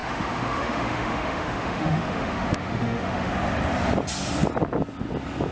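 Real double-decker city bus driving along a road: steady engine and traffic noise, with a short sharp hiss of air about four seconds in.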